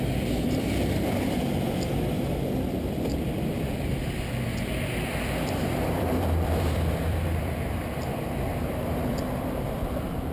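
Road traffic on a busy multi-lane avenue going past, a steady rush with one vehicle passing louder with a low rumble about six to seven seconds in.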